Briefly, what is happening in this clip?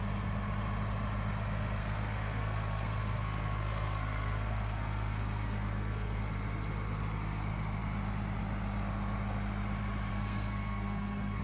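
Large Cat wheel loader's diesel engine running steadily under load as it tows a heavy trailer.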